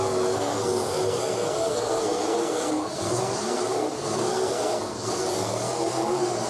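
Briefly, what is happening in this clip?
Demolition derby trucks' engines running and revving hard in the arena, their pitch rising and falling as the trucks accelerate and push.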